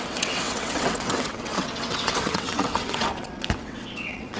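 Bubble wrap and a cardboard shipping box rustling and crinkling as a bubble-wrapped item is pulled out of the box, with irregular small crackles and one sharper click about three seconds in.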